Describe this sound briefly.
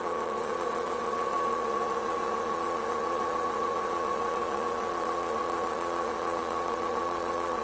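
Face mill on a planer mill taking a heavy pass along an annealed 4140 steel rail: steady machine and cutting noise with a held high tone over it. The cut runs smoothly without chatter, which the machinist puts down to re-arranged clamps changing the setup's harmonics.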